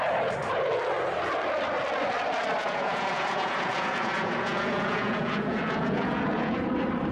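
Loud jet noise from a Sukhoi Su-27's twin AL-31F afterburning turbofans as the fighter flies its display. The sound sweeps and phases as the jet passes by, mid-way through.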